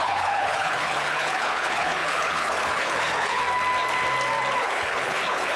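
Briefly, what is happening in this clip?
Audience applause, steady throughout, with a few held cheers rising above it.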